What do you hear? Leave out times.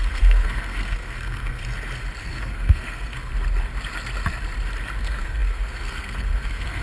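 Steady rush of river water.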